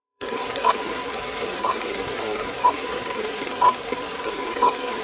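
Film-leader countdown: a short, high, even-pitched beep once a second, five times, over a steady hiss and hum. The sound starts about half a second in.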